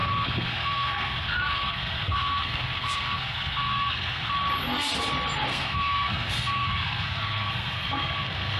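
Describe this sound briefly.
Backup alarm beeping steadily in an even repeating pattern while a 1997 International 3800 school bus reverses, over the low steady running of its T444E 7.3-litre V8 turbodiesel.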